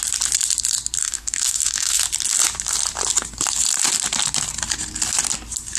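A trading-card pack wrapper being torn open and crinkled by hand, a dense crackling that stops near the end.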